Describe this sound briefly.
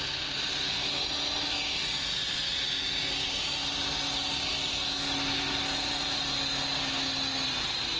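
Honey Bee King 3 electric RC helicopter hovering just above the ground: a steady high motor whine over the lower hum of the spinning rotor. Its main blades are patched with scotch tape and balanced.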